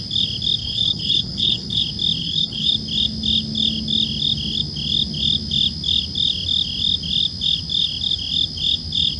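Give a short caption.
Crickets chirping steadily.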